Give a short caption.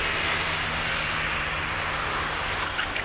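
Jet engines of an Airbus A330-300 at low taxi thrust: a steady, continuous engine roar and whine as the airliner rolls slowly along the taxiway.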